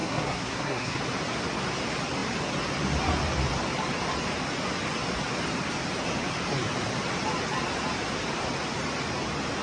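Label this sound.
noise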